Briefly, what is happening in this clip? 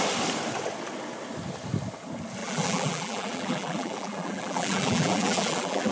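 Sea surf and wind on the coast.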